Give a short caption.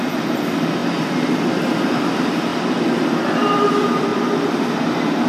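Tokyo Metro Tozai Line subway train at an underground station platform, giving a steady low rumble.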